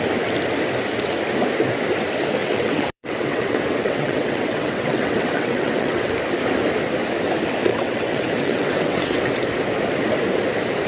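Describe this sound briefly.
Fast-flowing river current rushing steadily.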